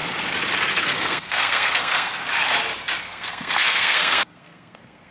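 Empty metal shopping trolley rattling loudly as it is pushed over rough paving; the rattle cuts off suddenly about four and a half seconds in.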